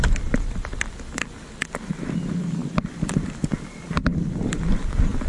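Raindrops ticking irregularly on a close surface over a light patter of rain, with a faint low steady hum in the middle.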